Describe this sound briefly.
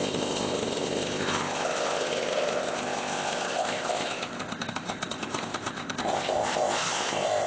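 Echo CS-3510 two-stroke gas chainsaw running at high revs while cutting into the trunk of a dead tree. Its engine pitch rises and sags several times as it is throttled up and bites into the wood.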